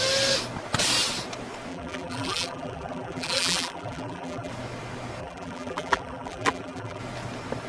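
Cordless drill run in four short bursts, backing screws out of old equipment on the wall, followed by a few light clicks.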